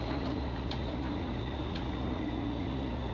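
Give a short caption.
Heavy wrecker's diesel engine running steadily under load while towing, with a steady drone and a high whine.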